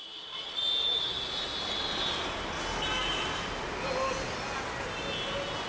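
Busy city street traffic, with car horns sounding several times over the steady rumble and people's voices in the background.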